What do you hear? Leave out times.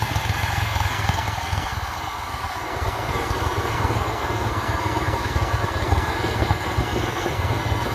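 Motorcycle engine running as the bike rides along, heard from on the bike.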